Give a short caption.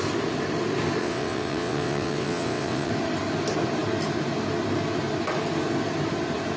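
Metal spatula and chicken pieces clinking and knocking against a steel kadai, a few scattered sharp taps, as raw chicken is added one piece at a time to masala. Under it runs a steady hiss.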